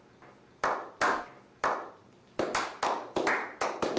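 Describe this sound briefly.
A small group of people doing a slow clap.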